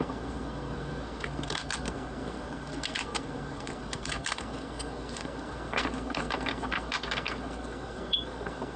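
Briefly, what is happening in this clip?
A Rider–Waite tarot deck being shuffled by hand.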